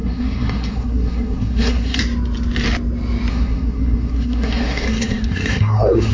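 Halved limes being twisted and ground on a plastic hand citrus juicer: a run of irregular scraping and clicking. A short falling squeak comes near the end.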